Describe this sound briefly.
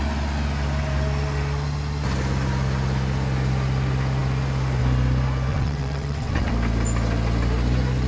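Komatsu D20P bulldozer's diesel engine running steadily while it pushes fill, its low engine note shifting down and back up a few times.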